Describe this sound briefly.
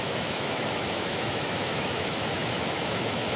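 A waterfall running low, in several thin streams pouring over a rock ledge into a pool.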